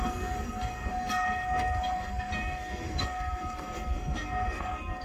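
A rail vehicle sounding a steady horn-like chord of several tones over a low rumble, with scattered light clicks.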